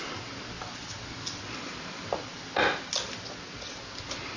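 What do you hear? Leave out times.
Chef's knife knocking a few times on a wooden cutting board while garlic cloves are trimmed and set down: short, sharp knocks.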